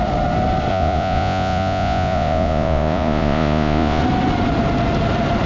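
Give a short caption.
DJI FPV quadcopter's motors whining in fast forward flight, one steady pitch that wavers a little up and down with the throttle, over low rushing noise.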